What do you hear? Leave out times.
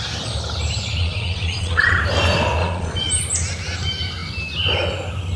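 Songbirds singing and chirping in spring woods.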